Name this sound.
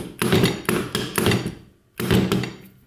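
hammer tapping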